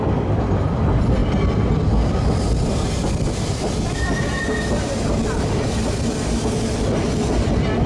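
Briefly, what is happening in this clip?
Vintage narrow-gauge Manx Electric Railway tram running along the track, heard from aboard: a steady rumble of wheels on rail with scattered rail-joint clicks.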